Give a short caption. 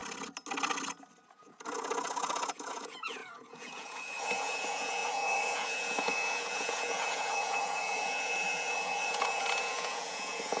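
Sandpaper rubbing by hand on a black cherry wood piece clamped in a vise: quick, irregular back-and-forth strokes with short pauses.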